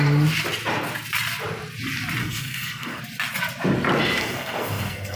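Clinks and scraping rustles of electrical wire and a steel fish wire being handled and pulled through a concealed wall conduit. A person's short call sounds at the very start.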